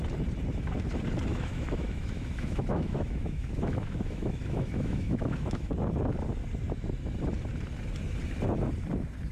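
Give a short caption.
Wind buffeting the microphone as a Polygon Square One mountain bike is ridden fast down a rough dirt and rock trail, with a steady rumble of tyres on dirt and scattered knocks and rattles from the bike over bumps.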